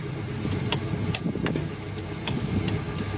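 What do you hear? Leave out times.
Isuzu 10PE1 V10 diesel engine idling steadily, with scattered sharp clicks and taps as the injection pump's fuel lines are worked on by hand.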